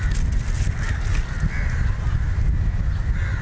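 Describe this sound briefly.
A heavy, steady rumble of wind on the microphone, with a bird calling again and again throughout.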